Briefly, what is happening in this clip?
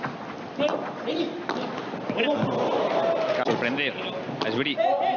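Padel rally.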